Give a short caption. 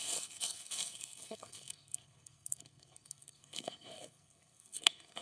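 Kitchen knife slicing shallots on a wooden cutting board: irregular sharp knocks as the blade hits the board.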